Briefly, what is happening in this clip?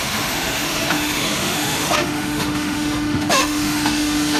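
Automatic melamine tableware edge-grinding machine running.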